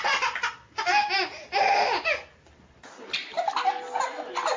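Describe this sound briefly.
Babies laughing hard in repeated giggling fits.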